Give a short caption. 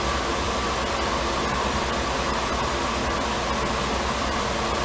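Steady hiss with a low electrical hum and nothing else: the noise floor of a soundtrack left silent where the original audio, brazing torch included, was removed.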